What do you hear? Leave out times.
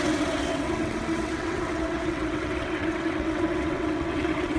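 A pack of Pro Boat Recoil radio-controlled electric racing boats running flat out.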